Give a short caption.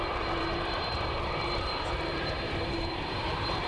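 Airbus A330 jet engines running at taxi power: a steady whine over a broad rush.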